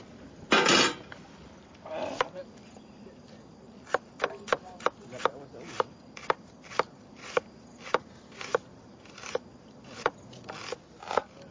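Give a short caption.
Kitchen knife slicing small red onions on a plastic cutting board.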